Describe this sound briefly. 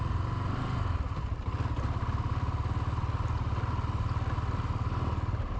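Small-displacement motorcycle engine running steadily while riding.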